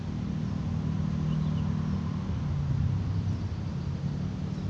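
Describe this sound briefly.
Steady low hum of distant traffic, with a few faint, short chirps of small birds over it.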